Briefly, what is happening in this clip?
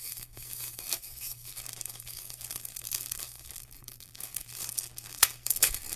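Bubble wrap and a small clear plastic bag crinkling and crackling in the hands as they are pulled open and peeled off a small plastic model horse.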